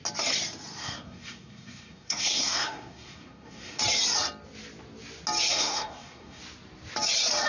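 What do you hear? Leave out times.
Metal spatula scraping and clinking in a wok as fried food is scooped out into a bowl.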